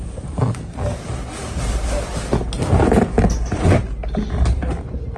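Cardboard appliance box being slid and dragged out of a shelf by hand: irregular scraping and rustling, with several light knocks.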